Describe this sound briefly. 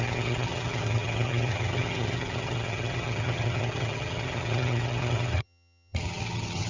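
Longtail boat engines running at speed, heard from aboard a longtail boat: a steady deep drone.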